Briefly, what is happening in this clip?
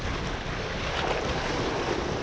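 Sea waves breaking and washing over breakwater rocks, surging louder every so often, with wind buffeting the microphone.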